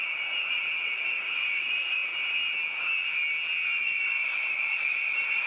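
Boeing B-52 Stratofortress's eight jet engines on landing approach with the gear down: a steady high whine over a rushing noise, slowly getting louder as the bomber nears.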